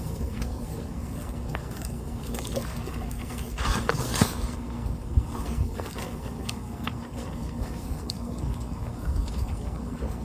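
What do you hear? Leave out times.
Wind on the microphone, a low rumble that rises and falls.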